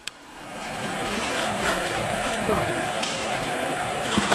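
Steady rushing noise with a low hum from the electric range while the oven door is opened and a foil tray of garlic bread is slid onto the rack, with a click just after the start and a few faint knocks near the end.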